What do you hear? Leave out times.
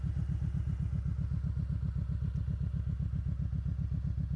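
Kawasaki Vulcan 1700 Vaquero's V-twin engine idling steadily, with an even, rapid pulse from the exhaust.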